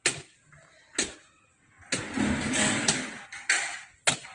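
Long-handled hoe chopping into hard, dry soil: three sharp strikes, with a longer rough scraping noise between the second and third.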